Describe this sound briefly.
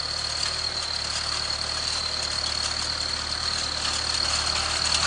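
Case 844 XLN tractor's diesel engine running steadily under load as it pulls a seed drill over tilled ground. It grows louder to a peak as the tractor passes and eases off as it moves away.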